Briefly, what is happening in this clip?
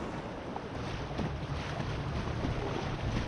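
Riffle water rushing and splashing around an inflatable kayak as the paddle blades dip in, with wind buffeting the microphone.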